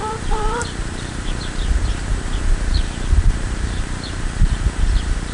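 A flying insect buzzing close to the microphone in short broken stretches, rising in pitch and stopping about a second in. After that comes a low rumble with a few soft thumps and faint high chirps.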